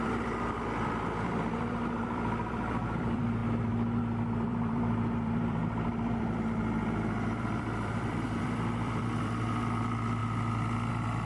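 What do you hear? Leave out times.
John Deere 5520 tractor's 4.5-litre four-cylinder PowerTech diesel running steadily at low engine speed.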